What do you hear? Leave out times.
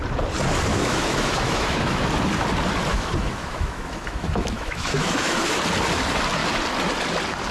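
Shallow seawater sloshing and splashing around a kayak hull and wading legs as the kayak is walked out through the shallows, with wind buffeting the microphone.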